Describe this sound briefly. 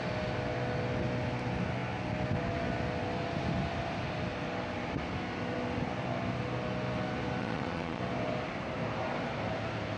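Distant diesel freight locomotives approaching: a steady low rumble.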